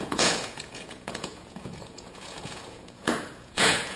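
Motocross boots being put on and fastened: three sharp snaps, one near the start and two close together near the end, with smaller knocks and rustling of riding gear between, in a small echoey room.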